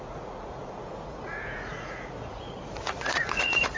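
Ravens: a faint call about one and a half seconds in, then from about three seconds a run of sharp clicks mixed with short, high calls.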